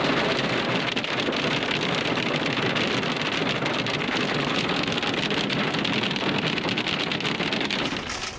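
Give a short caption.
Rain and pea-sized hail hitting a vehicle's roof and windows, heard from inside the cab as a dense, loud, steady patter.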